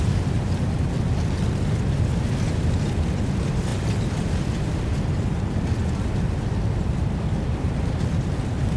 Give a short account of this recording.
This is the sound of the wind passing through rushes on top of St. Ninian's Isle. I was there walking with my friends Lisa and Kait, when I espied a big clump of rushes and instantly wanted to hear what it sounded like up close. I rushed over and buried my Naiant X-X omni-directionals deep into the leaves, then sat back and listened with my own ears to the lovely textures of those plants being stirred by the wind. It's hard to record the wind directly, but I like how you can hear it indirectly here, in the shuffle and abrading of thick green leaves moving together under its force. I love how the gusts - the swell and decay of the wind - are also somehow evident here in the way it is teasing the rushes. You can also hear in the recording some small drifts of conversation - more a sound than individual words - from Kait and Lisa, who were sat further up the hill from me, waiting for me. It was a beautiful Sunday evening, and there were sheep all around us.